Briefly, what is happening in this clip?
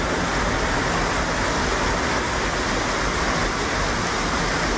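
Waterfall on a mountain stream: a loud, steady rush of falling water.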